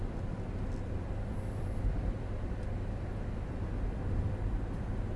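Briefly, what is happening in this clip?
Steady low rumble and road noise of a moving vehicle travelling along a road.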